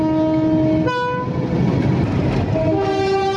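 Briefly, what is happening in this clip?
Train two-tone horn sounding again and again.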